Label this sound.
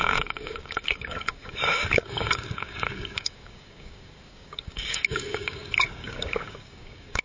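bubbles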